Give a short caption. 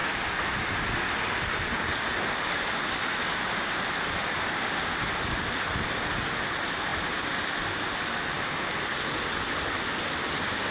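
Heavy hailstorm with rain: a steady, dense hiss of hailstones and rain pelting the street and parked cars.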